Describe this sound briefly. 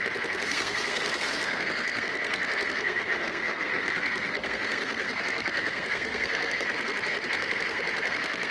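Toy LEGO train's electric motor and gears whirring at speed, with a fast continuous clatter of plastic wheels on the track, heard from on board the train.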